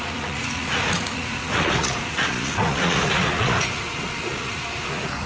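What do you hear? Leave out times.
John Deere 300G tracked excavator's diesel engine running steadily with a held hum.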